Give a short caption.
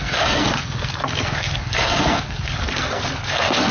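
A plastic bucket scoops muddy water from a shallow ditch and throws it out.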